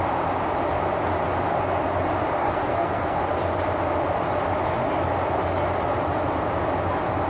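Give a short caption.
MTR M-Train heard from inside the passenger car while running through a tunnel: a steady rumble of wheels and running gear.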